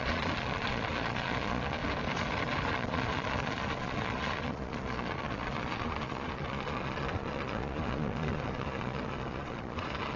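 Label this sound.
steam vent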